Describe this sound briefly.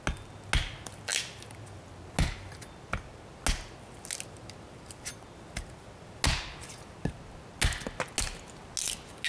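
An axe chopping into a wooden post: single sharp strikes at uneven intervals, with wood splitting off.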